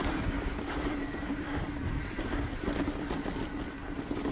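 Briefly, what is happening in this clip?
Mountain bike running fast down a dirt singletrack, its tyres rolling over the trail with a steady hum and the bike knocking over bumps, wind buffeting the microphone.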